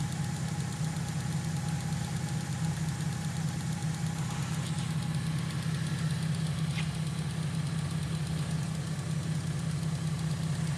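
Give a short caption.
Holden Commodore 3.6-litre V6 engine idling steadily, heard up close in the open engine bay.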